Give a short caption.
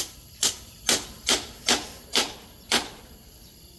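Claw hammer driving nails into a wooden frame to fasten shade netting.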